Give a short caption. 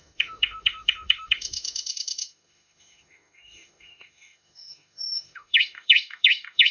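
Wild birds singing and calling: quick series of sharp, falling whistled notes and fast rattling trills, coming in several bouts.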